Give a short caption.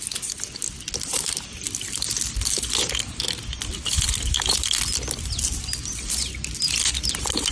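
Hands working through a chain-weighted cast net and picking out the small snails caught in it.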